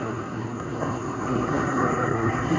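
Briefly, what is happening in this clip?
Small waves washing onto a beach.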